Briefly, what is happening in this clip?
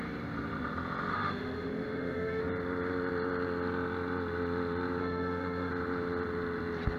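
Motorcycle engine running steadily at low road speed, heard from the rider's position on a Yamaha XTZ 250 Ténéré, a single-cylinder bike.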